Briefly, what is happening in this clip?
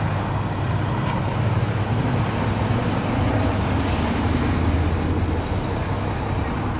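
EMD SW1500 switcher's diesel engine working as the locomotive approaches hauling a train of tank cars.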